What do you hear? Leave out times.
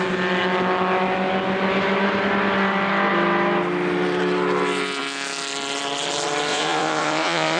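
Several historic single-seater racing car engines (Formula 3, Formula Opel and Formula Ford types) running at race speed, the notes overlapping and rising and falling in pitch with gear changes and throttle.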